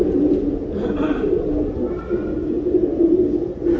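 Domestic pigeons cooing steadily, a low continuous coo.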